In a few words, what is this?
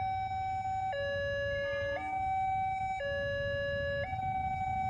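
level crossing siren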